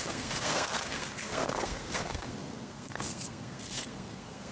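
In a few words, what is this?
footsteps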